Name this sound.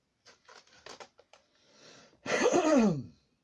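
throat clearing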